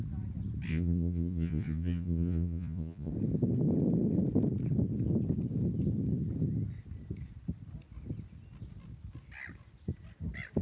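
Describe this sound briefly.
Wind buffeting the microphone in gusts.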